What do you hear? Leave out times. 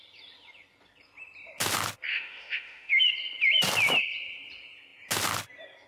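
Small birds chirping in runs of short falling chirps.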